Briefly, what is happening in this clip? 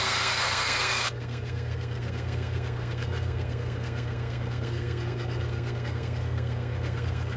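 Hand-held hair dryer blowing steadily: a loud rush of air over a low motor hum with a faint high whine.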